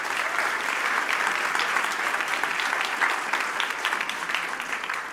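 Audience applauding, a steady patter of many hands clapping that thins out near the end.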